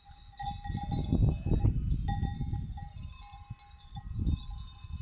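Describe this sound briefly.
Bells on grazing sheep and goats ringing on and off.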